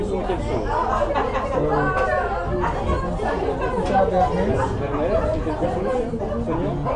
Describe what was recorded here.
Very busy restaurant on a sunny sunday afternoon.